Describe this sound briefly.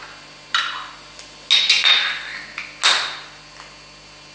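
Metal letterpress blocks clinking as they are set down and pushed together on a metal surface: about five sharp metallic clinks with a short ring.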